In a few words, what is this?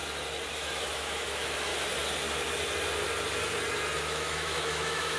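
truck engine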